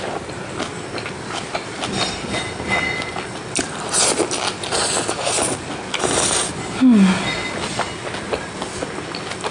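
Close-miked mouth sounds of a person eating chow mein noodles: wet chewing and small lip smacks throughout, with a few noisy slurps of noodles in the middle. The loudest moment, about six and a half seconds in, is a short low hum that falls in pitch.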